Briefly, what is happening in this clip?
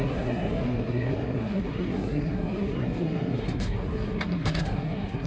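Snowplow vehicle's engine running steadily.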